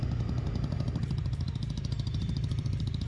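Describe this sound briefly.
Bajaj Dominar 250's single-cylinder engine running steadily as the motorcycle rides along, its rapid firing pulses loud and continuous.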